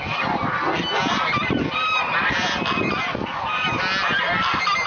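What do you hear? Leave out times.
A flock of domestic geese honking, many calls overlapping without a pause.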